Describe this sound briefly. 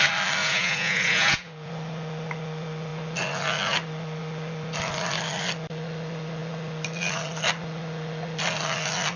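Jointer running with a steady motor hum while pieces of wood are fed across its cutterhead.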